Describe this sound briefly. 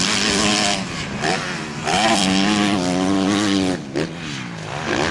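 Motocross bike engine revving hard and easing off over and over, its pitch climbing and falling with each burst of throttle.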